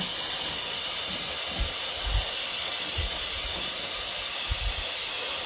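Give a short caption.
Gravity-feed airbrush spraying paint, a steady hiss of compressed air that holds at an even level throughout.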